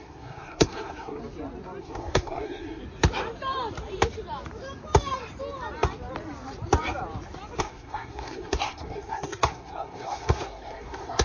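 Punches or kicks landing on a hand-held striking pad: about a dozen sharp slaps, roughly one a second, over people talking.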